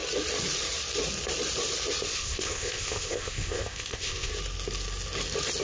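Ginger paste, onion and garlic sizzling as they fry in ghee in a clay pot, stirred with a wooden spoon that scrapes and taps the pot; the sizzle grows louder at the start. Several sharp knocks of the spoon against the pot near the end.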